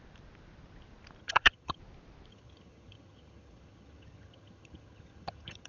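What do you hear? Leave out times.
Sea water splashing and slapping against a waterproof camera housing held at the surface.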